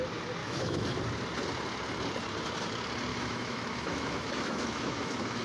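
Automated side-loader garbage truck's engine running steadily while its hydraulic arm lifts a wheeled trash cart up to the hopper, with a faint steady whine in the second half.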